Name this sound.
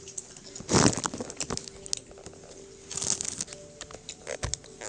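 handling noise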